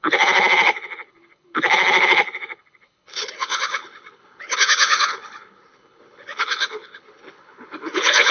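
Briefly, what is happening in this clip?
Goat bleating.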